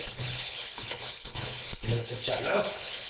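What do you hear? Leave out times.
Onions, tomatoes and garlic sautéing in oil in a nonstick pot, a steady sizzle, while a metal spoon stirs them with repeated scrapes and clicks against the pot.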